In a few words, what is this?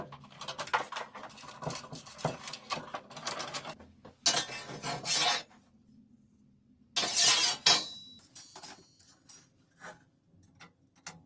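chop saw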